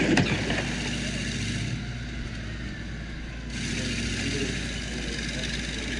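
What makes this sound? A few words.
tank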